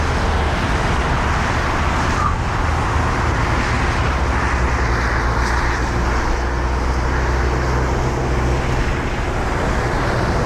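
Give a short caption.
Interstate traffic passing at highway speed: a steady rush of tyres and engines, with single vehicles swelling as they go by.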